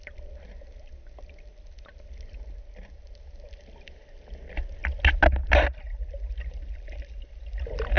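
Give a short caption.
Underwater sound through an action camera's waterproof housing: water sloshing and gurgling over a low rumble and a steady hum, with scattered clicks.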